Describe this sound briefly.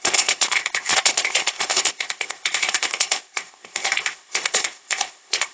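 Typing on a computer keyboard: runs of rapid keystroke clicks broken by short pauses.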